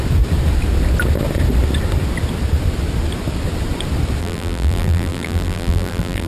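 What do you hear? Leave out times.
Muffled low rumble of river water moving past a GoPro camera's waterproof housing held underwater, with a few faint scattered ticks.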